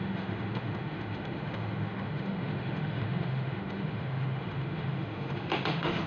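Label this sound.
spoon and pan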